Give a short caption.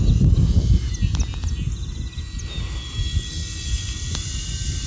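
Wind buffeting the phone's microphone, a loud uneven low rumble, with a faint steady high whine from the radio-controlled model plane's motor flying overhead.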